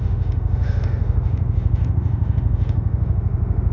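A small engine or motor running steadily with a fast, even pulse, and a short high call about a second in.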